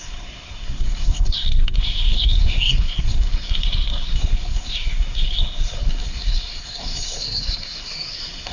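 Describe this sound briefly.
Many wild birds chirping and calling, short high sweeping notes throughout.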